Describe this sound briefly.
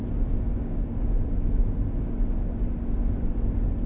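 Steady engine and road noise of a 16-foot moving van towing a car carrier at highway speed, heard inside the cab, with a constant low drone.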